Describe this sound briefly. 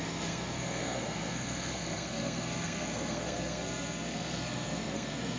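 A steady engine drone with a low hum, running at an even speed.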